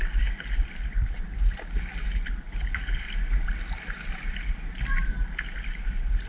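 Kayak being paddled on calm harbor water: small splashes and water dripping and lapping around the paddle and hull, over a fluctuating low rumble of wind on the microphone.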